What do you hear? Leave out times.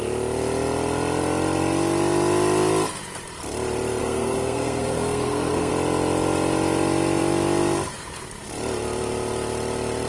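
50cc dirt bike engine running.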